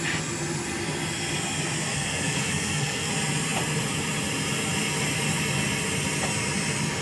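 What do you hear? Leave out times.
Vacuum pump of the Fuser500 casting system running with a steady hum.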